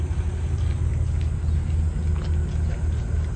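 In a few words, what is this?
rumble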